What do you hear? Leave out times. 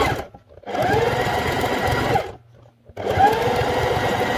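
Electric sewing machine stitching in three bursts with short gaps between, top-stitching through layers of cotton fabric and cotton batting. The motor whine rises in pitch as each burst gets up to speed, over a rapid needle rattle.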